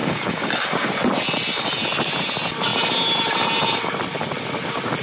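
Hand work on a wooden block over steady background noise: two sharp knocks about half a second in as tools are set on the wood, then a felt-tip marker scratching along the wood for about a second as it traces a template.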